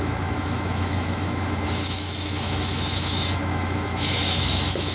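Steady low mechanical hum, with a soft hiss from about two seconds in that stops a second and a half later.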